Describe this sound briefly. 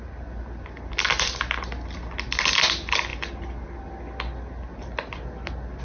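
A plastic candy wrapper crinkling and rustling as it is handled, in short bursts.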